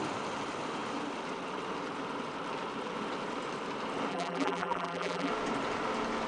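Small metal lathe running steadily: a continuous mechanical hum and hiss with a few faint steady tones. A couple of sharp ticks come right at the start.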